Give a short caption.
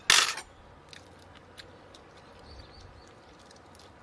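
Table noises of a seafood meal: the shell of a cooked shrimp being peeled off by hand, scattered small clicks of utensils and shells, and chewing.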